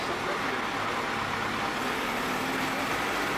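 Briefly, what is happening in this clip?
Vehicle driving along a gravel road: steady engine hum with tyre and road noise.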